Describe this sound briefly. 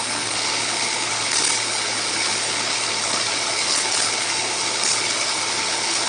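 Film projector running: a steady motor hum and mechanical whirr of the film transport, with a constant thin tone and scattered faint ticks.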